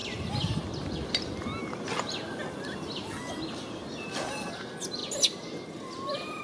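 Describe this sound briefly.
Outdoor ambience with birds chirping now and then and scattered short, sharp clicks.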